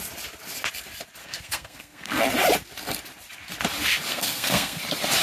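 Bags and a fabric backpack rustling and rasping as they are handled and pushed into a car's cargo area, in short irregular scrapes.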